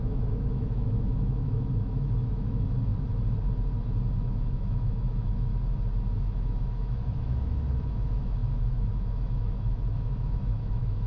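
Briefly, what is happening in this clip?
A car driving, recorded from the car: a steady low rumble of engine and road noise, with a faint steady tone running under it.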